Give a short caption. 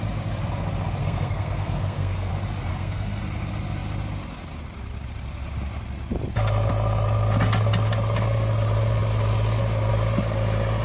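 Diesel engines of a JCB 3DX backhoe loader and a loaded farm tractor running in a steady low drone, the engine note rising and falling with the work.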